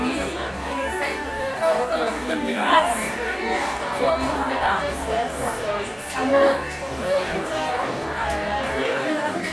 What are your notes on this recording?
Tea and chocolate cake for $17, hmm, tourism has indeed fucked Iceland up these days! Waiting for Palli to show up for our first f2f convo in the 20 years of knowing each other! Networking!